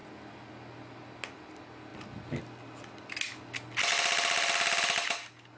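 A few sharp clicks as battery snaps go on, then an electric airsoft gun's motor and gearbox cycle on full auto for about a second and a half, run off 9-volt batteries wired in series.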